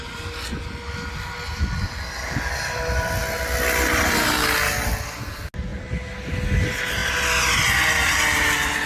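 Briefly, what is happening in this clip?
750-size F3C RC helicopter flying: a steady rotor and drive whine with faint steady tones over low rumble.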